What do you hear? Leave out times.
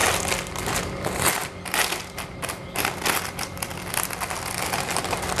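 Thin clear plastic polybag crinkling and rustling in irregular bursts as a folded cotton T-shirt is slid out of it by hand.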